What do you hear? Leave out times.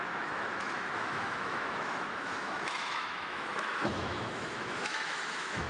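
Ice rink din during a junior ice hockey game: a steady wash of skates and crowd noise.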